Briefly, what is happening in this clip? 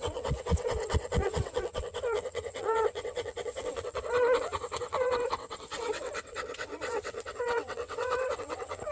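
Bluetick coonhound mother panting steadily while her newborn puppies nurse.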